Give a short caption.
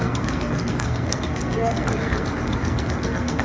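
Opossum eating yogurt, licking and smacking at it.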